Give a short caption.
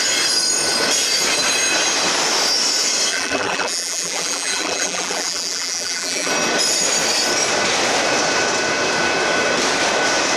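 Autorack freight cars of a Union Pacific train rolling past close by: a loud, steady rumble and rattle of steel wheels on the rails, with high-pitched wheel squeal that comes and goes.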